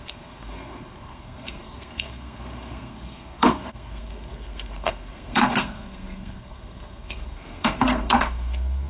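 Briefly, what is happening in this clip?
Vintage Singer 66K sewing machine stitching back and forth through denim to darn it.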